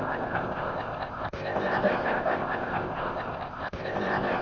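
Many voices chattering and laughing together in a dense jumble, with no single voice standing out. The sound breaks off sharply twice, about a second in and again about three and a half seconds in, then carries straight on.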